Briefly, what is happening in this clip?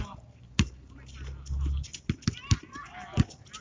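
Pickup basketball game on an outdoor court: scattered sharp thumps and clicks, irregular rather than a steady dribble, with faint distant voices of the players.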